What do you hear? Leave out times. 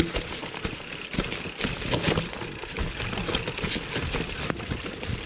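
Mountain bike riding downhill over a rough dirt and stone trail.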